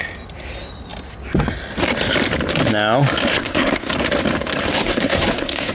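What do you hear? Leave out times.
Hand wire strippers cutting and stripping insulation from thin automotive wires.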